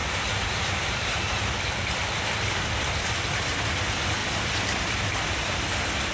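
Steady hiss of rain. Faint high chirps come in a short run near the start and again in the second half.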